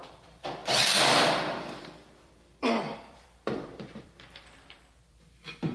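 Hammer blows on the steel stud and bottom track of a metal door frame. The loudest comes about a second in and rings on as it fades, followed by shorter knocks and clanks of metal.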